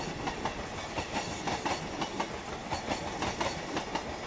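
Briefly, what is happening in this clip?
Train running on the rails: a steady clatter of wheels over the track.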